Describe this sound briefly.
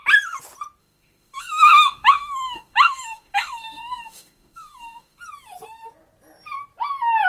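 A puppy crying: high, wavering whines and whimpers that slide up and down in pitch, broken by several louder clusters of yelping cries.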